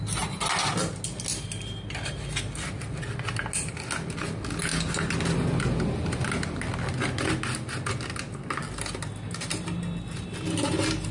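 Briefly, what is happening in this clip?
Thin aluminium foil being crinkled, folded and pressed around a small plastic toy boat hull, with frequent irregular sharp clicks and crackles from the handling, over a steady low hum.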